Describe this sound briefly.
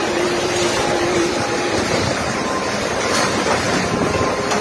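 Strong typhoon wind blowing steadily.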